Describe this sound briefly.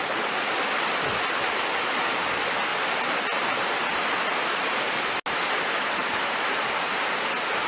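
Small waterfall of three thin streams splashing into a shallow, rocky pool.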